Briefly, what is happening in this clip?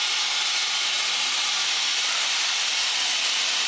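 Steam locomotive letting off steam.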